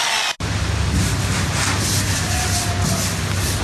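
Angle grinder with a sanding pad on a jackfruit-wood slice, its whine falling in pitch as the motor slows, cut off abruptly about half a second in. After that there is only a faint low hum with a few soft rubbing sounds.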